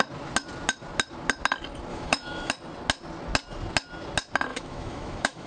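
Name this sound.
hammer on anvil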